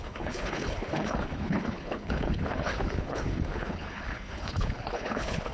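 Mountain bike riding over rough trail: frequent knocks and rattles from the bike and tyres on uneven ground, over a continuous wind rumble on the microphone.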